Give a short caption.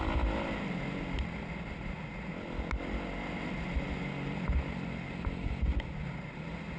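Off-road vehicle engine running over a rough trail, with many sharp knocks and jolts.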